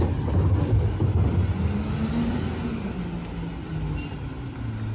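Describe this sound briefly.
Rear-loader garbage truck's diesel engine and body.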